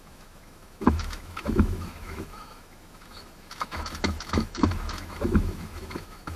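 Scattered raindrops tapping on the car's windshield and roof, heard from inside the cabin: about ten irregular taps, starting about half a second in, over an otherwise quiet background.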